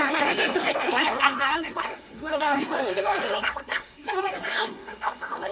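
Several people talking over one another at once, a jumble of overlapping voices.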